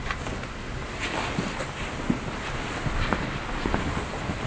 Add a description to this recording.
A walk around the "Münster" in Schwäbisch Gmünd, which is a big church.